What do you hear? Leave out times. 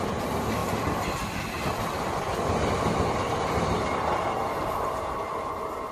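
Indian Railways passenger train's coaches running through the station without stopping, wheels clattering over the rails.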